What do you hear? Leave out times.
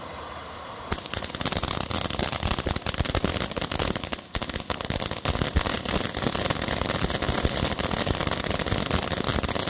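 A to Z consumer fountain firework spraying sparks with a steady hiss.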